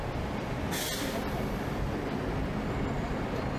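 Sightseeing bus running in city traffic with a steady rumble, and a short hiss of air from its air brakes about a second in.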